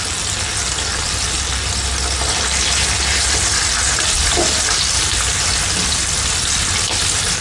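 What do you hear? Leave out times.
Hot oil sizzling steadily around a whole sea bream, cut in two, frying in a pan, with a few sharp pops.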